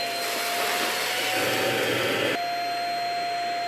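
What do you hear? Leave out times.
Cordless stick vacuum switched on and running over a carpet rug, its motor spinning up to a steady high whine.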